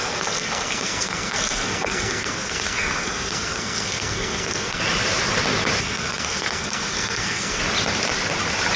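Rain falling on standing floodwater: a steady wash of noise with scattered sharp taps of single drops.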